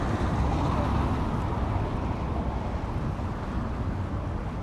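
Turboprop engines of low-flying Bombardier CL-215T/415 water bombers: a distant, steady drone that swells about a second in and then eases. Wind buffets the microphone with a low rumble throughout.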